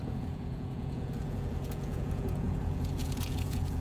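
Chevrolet Camaro SS 1LE's V8 idling steadily, heard from inside the cabin. A few light crinkles and clicks of paper and plastic being handled come through near the middle.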